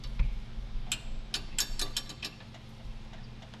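Hand tool clicking on metal parts of a car's rear suspension during work on the anti-roll bar linkage: a string of irregular sharp clicks over a low steady hum.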